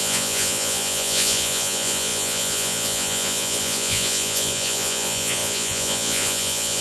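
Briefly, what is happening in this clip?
Shower running: a steady spray of water falling from the showerhead onto a person and the shower floor.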